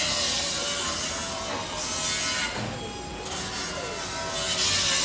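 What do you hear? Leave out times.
Hand-held electric grinder with a wire brush scouring rust off a steel truck chassis, its motor running with a steady hum.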